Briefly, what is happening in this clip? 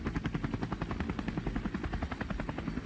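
Multirotor drone's propellers and motors running steadily in flight: a dense, even buzz with a rapid beat.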